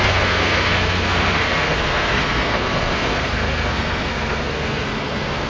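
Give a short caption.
Yamaha 115 hp outboard motor running steadily at speed with the boat on the plane, over the rush of water and wind.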